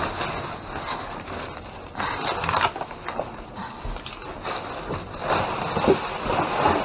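Rustling, crinkling and scraping of bags and packaged food being rummaged through in a dumpster, in irregular bursts with a few light knocks.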